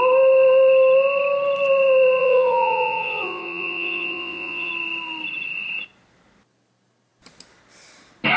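A long, drawn-out howl that rises at first and then slides down in steps, with a steady high tone held over it; it cuts off suddenly about five and a half seconds in. Near the end comes a loud, rough burst of sound lasting about a second and a half.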